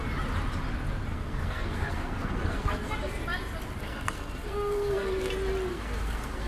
Treptower Str., Berlin - playground
playground ambience at Treptower Strasse. this recording is part of a sonic exploration of the area around the planned federal motorway A100.
(SD702 DPA4060)